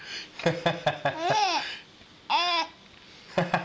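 Baby cooing and babbling in high-pitched rising-and-falling sounds. There are two longer coos, one about one and a half seconds in and one about two and a half seconds in. Between them come quick runs of short clipped sounds.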